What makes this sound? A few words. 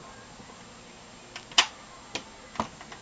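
clicks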